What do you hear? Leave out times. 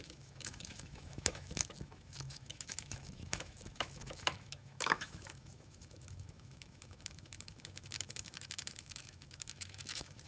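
Scattered metallic clinks, taps and rattles of tools and loosened bolts as an aluminium timing-belt support bracket is unbolted and worked out of a car's engine bay.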